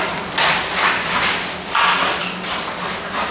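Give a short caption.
Bull terrier making play sounds, short whines and barks, among many quick clicks and knocks as it runs about on a hard tiled floor.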